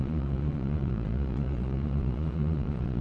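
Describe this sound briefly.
Steady cabin noise inside an Airbus A330-300 on approach, heard from a window seat beside the underwing engine: an even, low rumble of engine and rushing airflow.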